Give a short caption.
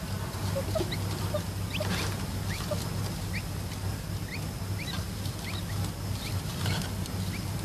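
Chukar partridge chicks peeping, many short rising cheeps scattered throughout, with a few sharp rustles or taps in the straw.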